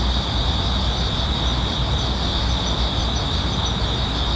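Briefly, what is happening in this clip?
Crickets chirring in a steady, unbroken high trill, faint, with a low rumble underneath.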